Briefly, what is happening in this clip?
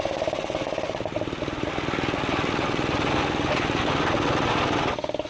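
Engine-driven portable circular sawmill ripping a sengon (albasia) log lengthwise. The engine runs with a steady, rapid beat.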